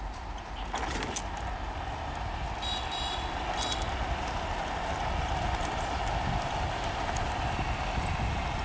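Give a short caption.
Riding noise from a moving bike on a paved road.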